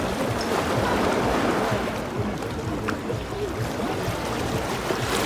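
Small Black Sea waves breaking on a pebble beach, a steady wash of surf over the stones. It swells a little louder about half a second in and again near the end as a wave breaks.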